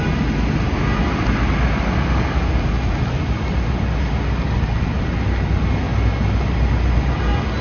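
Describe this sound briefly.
Steady city street traffic on a rainy day: a continuous low rumble of passing engines with an even hiss over it, no single event standing out.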